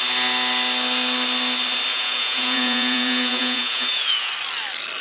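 Angle grinder with a cutoff wheel running at full speed with a high steady whine while cutting off the corner of a plastic third brake light housing. About four seconds in it is let off and winds down in pitch until it stops.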